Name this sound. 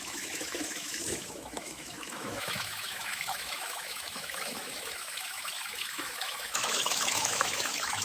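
running water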